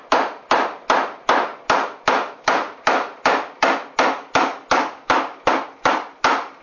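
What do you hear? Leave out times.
Orange plastic mallet hammer-forming the edge of an 0.025 aluminium wing rib clamped in a form block.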